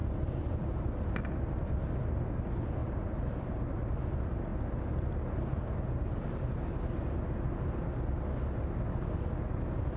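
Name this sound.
ship engine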